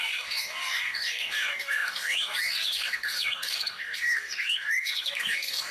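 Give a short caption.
White-rumped shama (murai batu) singing in a dense, unbroken run of rapid whistles, trills and chattering notes.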